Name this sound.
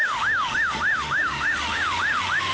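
siren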